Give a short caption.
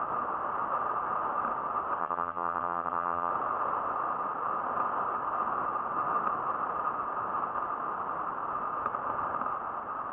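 Steady whirring rush of a handbike rolling at speed on asphalt, heard from a camera mounted on the bike.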